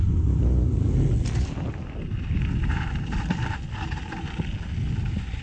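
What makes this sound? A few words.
bicycle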